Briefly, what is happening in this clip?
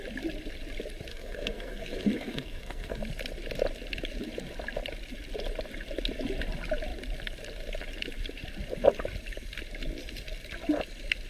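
Muffled water movement heard underwater through a GoPro HERO4 Silver's waterproof housing: a steady low wash and sloshing, with scattered faint clicks and knocks.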